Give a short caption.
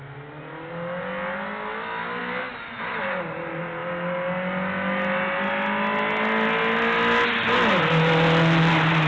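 Honda Civic's D15B SOHC VTEC four-cylinder, on a 2.25-inch exhaust run without a muffler silencer, accelerating hard through the gears.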